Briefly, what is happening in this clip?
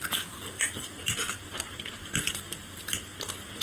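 Close-miked chewing and biting of fried chowmein noodles, with irregular sharp wet clicks and smacks of the mouth.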